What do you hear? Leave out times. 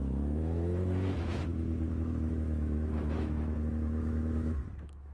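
Motorcycle engine running at low parking-lot speed.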